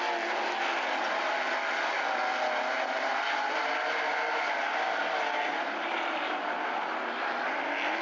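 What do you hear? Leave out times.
Several 360 sprint cars' V8 engines running on a dirt oval, their pitch rising and falling as they go round the track.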